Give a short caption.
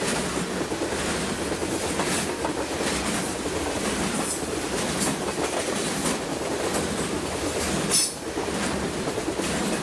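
Freight train of tank cars and covered hoppers rolling past close by: a steady rumble with a regular clickety-clack of wheels over rail joints.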